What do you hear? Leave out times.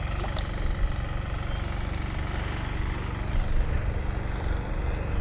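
Wind buffeting the microphone: a low rumble that swells and drops in uneven gusts.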